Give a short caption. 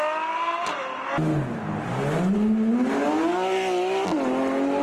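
Several high-performance sports cars accelerating hard one after another.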